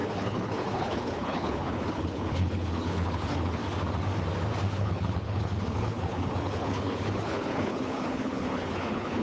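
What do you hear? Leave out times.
Steady rumbling of a vehicle rolling along rails.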